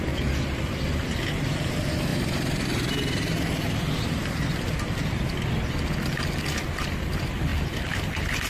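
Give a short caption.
Steady low hum of motor traffic, an engine's pitch rising and falling now and then.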